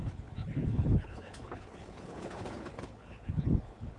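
Low cooing calls of a dove-like bird, coming in two spells: one through the first second and a shorter one shortly before the end.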